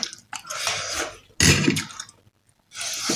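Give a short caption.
Two people eating spicy instant noodles at close range: chewing, with metal forks clicking and scraping against the plates in scattered sharp knocks.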